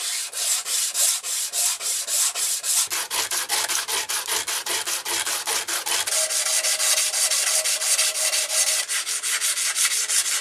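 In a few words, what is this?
hand file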